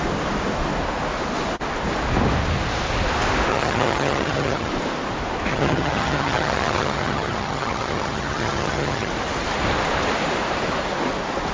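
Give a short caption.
Sea water washing and breaking at the shoreline, with uneven gusts of wind rumbling on the microphone.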